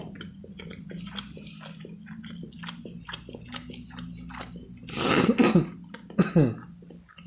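Close-miked chewing of a mouthful of crab stick: soft wet mouth clicks over a low steady hum. About five seconds in comes a louder short throat noise like a cough, and a second, smaller one a second later.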